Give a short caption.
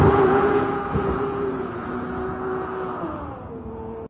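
Ferrari 812 Superfast's 6.5-litre V12 revving hard as the car accelerates.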